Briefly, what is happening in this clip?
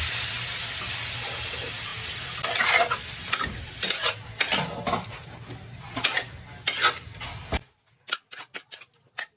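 Cubes of pork fat sizzling in a frying pan with soy sauce just poured in, while a spatula stirs and scrapes them.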